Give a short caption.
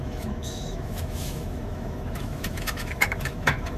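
Kitchen handling sounds: scattered clinks and knocks of a frying pan and metal steamer basket being set on an induction hob.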